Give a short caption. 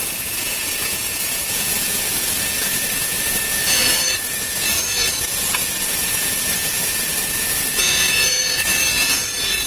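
Benchtop electric jointer running with a steady high whine as its cutterhead planes pine 2x4 boards in repeated passes.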